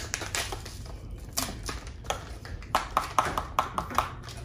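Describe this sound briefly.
Plastic snack packet being handled and torn open by hand.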